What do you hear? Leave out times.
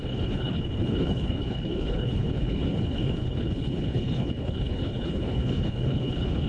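Motorcycle cruising at steady speed: an even engine drone with a few thin whines that hold nearly steady pitch, under heavy wind rush on the microphone.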